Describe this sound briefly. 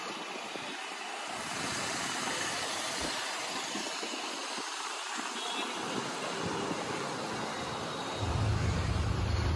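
Traffic and road noise of a car driving slowly through a busy market street, heard from inside the car.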